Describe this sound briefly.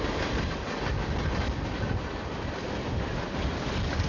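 CSX freight train's cars rolling past close by: a steady rumble of steel wheels with clickety-clack over the rail joints.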